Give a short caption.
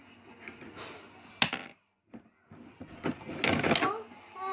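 Plastic toy railway pieces being handled.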